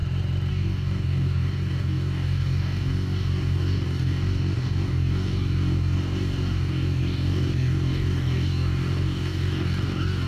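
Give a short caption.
2014 BMW S1000RR's inline-four engine idling steadily through an Akrapovic exhaust.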